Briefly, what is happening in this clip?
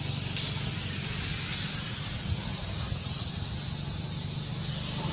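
A motor engine running steadily in the background, a low pulsing hum that swells and fades a little, with a few faint clicks.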